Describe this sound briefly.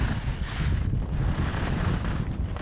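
Wind buffeting the microphone of a skier's camera as he skis downhill, a steady low rumble, with the hiss of skis scraping over groomed snow swelling and fading with each turn.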